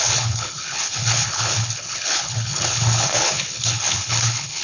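Rustling and crackling as hands sort and handle vegetables, with three sharp snaps in the second half.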